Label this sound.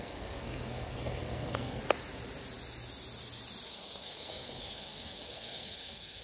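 insects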